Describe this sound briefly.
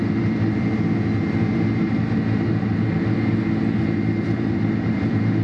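Steady cabin noise inside a Boeing 747-400 in flight: an even low drone from its four turbofan engines and the airflow, with a thin high whine above it.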